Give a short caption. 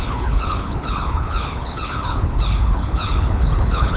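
A large flock of birds calling, many short calls overlapping without a break, over a steady low rumble.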